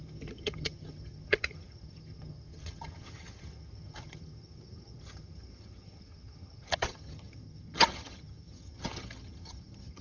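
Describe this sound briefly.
Scattered sharp clicks and knocks.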